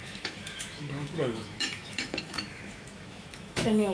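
Ceramic bowls and plates knocking and clinking on a tabletop as curry is served from a bowl, with several sharp clinks in the second half and the loudest near the end. A voice sounds briefly about a second in and again at the end.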